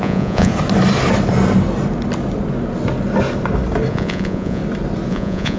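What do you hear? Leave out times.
Plastic McDonald's Happy Meal Monkey D. Luffy figure being handled: light plastic clicks and scrapes.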